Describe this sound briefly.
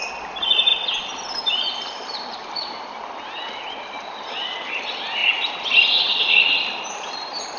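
Small songbirds singing and twittering in bursts of quick, short chirps, over a steady background hiss.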